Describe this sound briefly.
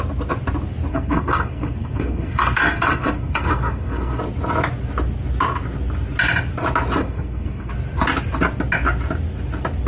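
Irregular metallic scraping, clicks and clinks as a steel plate and washer on a string are pulled and worked up inside the car's chassis.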